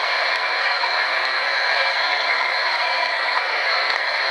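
Spirit box radio giving out a steady, loud hiss of static, with no voice coming through.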